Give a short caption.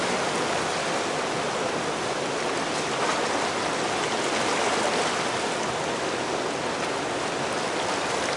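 Zambezi River whitewater rushing and churning over rocks in a steady, loud wash of water.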